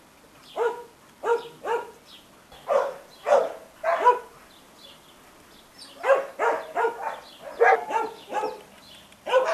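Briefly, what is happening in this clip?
Dog barking in repeated runs of short barks, fairly faint.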